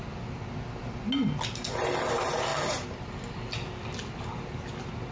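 A slurp of noodles lasting about a second, starting about two seconds in, with a few light clicks of chopsticks against bowls around it.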